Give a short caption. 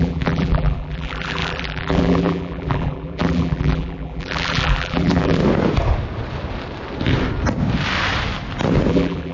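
Aerial firework shells bursting one after another in a continuous barrage: sharp bangs with crackling and rumbling between them.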